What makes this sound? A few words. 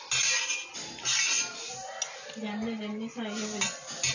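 spoon on plate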